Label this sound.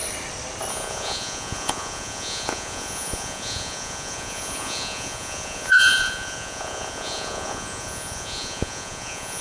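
bellbird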